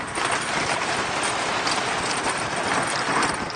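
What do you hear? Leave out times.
Train of a 1920 wooden roller coaster, the Scenic Railway, running along its wooden track.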